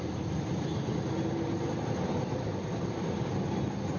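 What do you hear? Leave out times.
Small engine of a motor rickshaw running steadily as it drives through traffic, its pitch rising and falling with the throttle.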